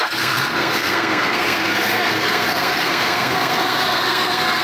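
Daihatsu Espass 1.6's four-cylinder petrol engine being cranked by its starter motor, turning over steadily without catching, in an attempt to start the stalled van.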